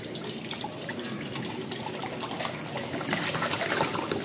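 Water poured from a plastic bottle into a small stainless-steel pot, splashing into it as it fills; the splashing gets louder about three seconds in.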